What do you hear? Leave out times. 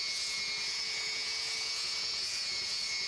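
Chicago Electric 69859 belt sander with a brushed motor spinning up with a rising whine as it is switched on. It runs at a steady high whine while its belt sands coating off wooden deck boards.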